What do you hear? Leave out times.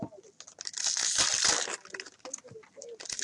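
Foil wrappers of hockey card packs being torn open and crinkled by hand.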